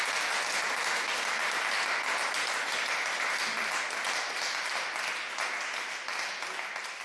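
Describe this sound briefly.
Audience applauding.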